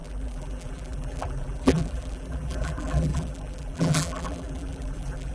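Workbench handling noises: a few knocks and clatters of tools and parts against a tube radio's metal chassis, the sharpest about one and a half seconds in, over a steady low rumble.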